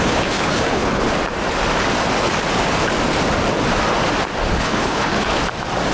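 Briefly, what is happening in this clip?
Wind rushing over the microphone with ocean surf washing on a rock jetty: a loud, steady rush with a few brief dips.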